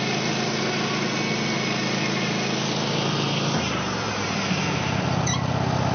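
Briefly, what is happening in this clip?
Wood-Mizer band sawmill's engine running steadily under load as the band blade cuts through a pine log.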